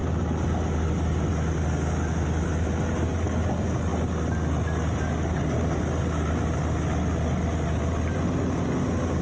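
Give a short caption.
Excavator's diesel engine running steadily with a deep hum.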